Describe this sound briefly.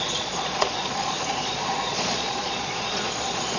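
Japanese grosbeak singing.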